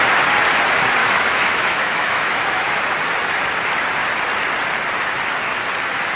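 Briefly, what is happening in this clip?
Audience applauding, a steady clapping that slowly dies down.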